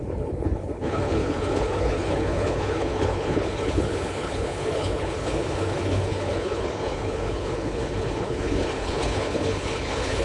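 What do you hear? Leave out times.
Appenzeller Bahnen electric train running along the track, heard from the carriage window.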